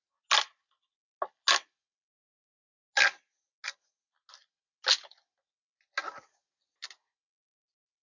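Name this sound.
wood knocking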